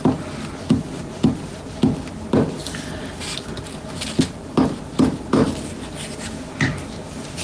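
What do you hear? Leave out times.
Glue stick uncapped and rubbed across a torn book page, with paper rustling and a string of light taps and clicks on the cutting mat as the page is handled and pressed down.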